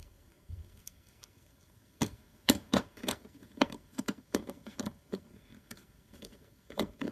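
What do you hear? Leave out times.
Small plastic building bricks clicking and clattering as they are picked from a plastic tray and pressed onto a plastic baseplate.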